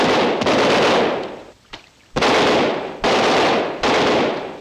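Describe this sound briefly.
Automatic machine-gun fire in long, sustained bursts.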